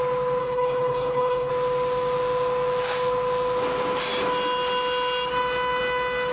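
Mini CNC router engraving a metal plate: the spindle and cutter run with a loud, steady whine, with two brief hissy swells about halfway through and higher tones joining in during the second half as the machine moves.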